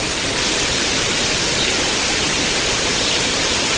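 Steady, even hiss of background noise with no distinct event.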